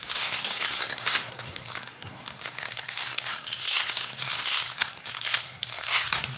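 Clear plastic packaging crinkling and rustling irregularly as a sleeve full of small bags of diamond painting drills is handled and opened.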